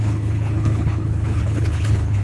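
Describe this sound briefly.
Loud, steady low rumble of an open-sided vehicle driving along, engine and rushing air together.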